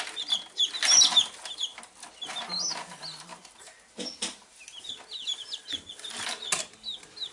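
Newly hatched domestic chicken chicks peeping in an open incubator: a steady stream of short, high, falling cheeps from many chicks at once. A few knocks and rustles of handling break in, the loudest about half a second in and again near the end.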